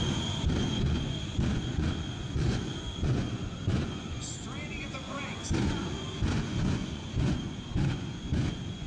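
Shockwave jet truck's three Pratt & Whitney J34 jet engines running with afterburner: a steady high whine under a heavy rumble that surges in repeated blasts, roughly every two-thirds of a second.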